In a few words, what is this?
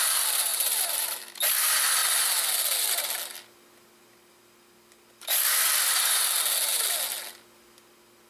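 impact driver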